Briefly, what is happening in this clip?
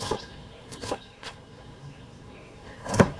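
Large knife slicing and chopping a raw ash plantain bud on a wooden chopping board.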